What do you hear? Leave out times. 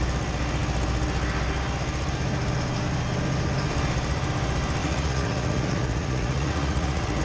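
Ursus tractor's diesel engine running steadily, heard from inside the cab, as it pulls a seedbed cultivator across tilled soil.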